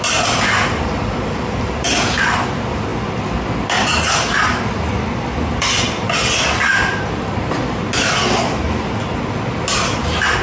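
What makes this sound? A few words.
spoon in pot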